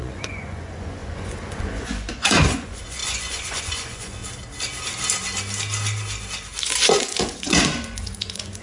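Stainless steel Instant Pot inner pot, full of popped popcorn, clanking against the cooker as it is lifted out with an oven mitt and set back in: a loud clank about two seconds in and two more near the end. Popcorn shifts and rattles inside the pot between them.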